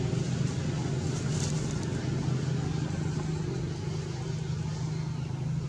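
A steady low engine hum, like a motor vehicle running at a constant speed.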